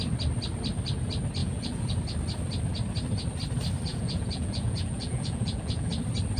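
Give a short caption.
Fishing reel being cranked.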